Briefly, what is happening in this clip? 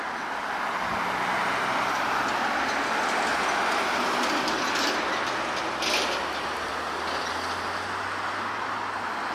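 A convoy of armoured police Land Rover (Tangi) patrol vehicles driving past one after another, engine and tyre noise swelling and fading as each goes by over a low engine rumble.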